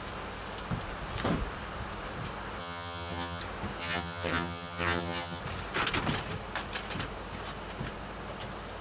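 Knocks and clatters of a screen door and its fittings being handled. One knock comes about one and a half seconds in, then a busier irregular run of clunks between about four and a half and seven and a half seconds in.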